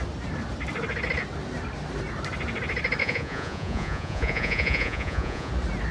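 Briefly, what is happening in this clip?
Frogs calling from the water.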